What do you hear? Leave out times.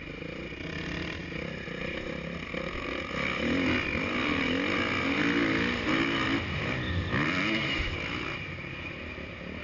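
Motocross bike engine heard close up from the rider's helmet, revving up and easing off over and over as it accelerates and slows around the track, its pitch sweeping up and down.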